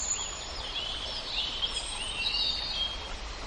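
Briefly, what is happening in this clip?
Nature ambience: scattered short, high bird chirps and calls over a steady soft hiss.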